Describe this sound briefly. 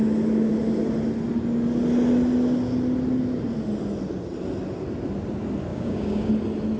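Otokar city bus howling.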